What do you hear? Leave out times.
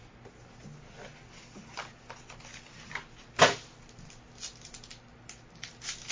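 Cardboard trading-card box being opened and a foil card pack torn open by hand, with crinkling of the wrapper. Several short rustles and tears.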